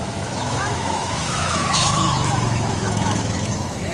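Street-market bustle with people talking, and a motor vehicle's engine growing louder and then easing off around the middle, with a short hiss about halfway through.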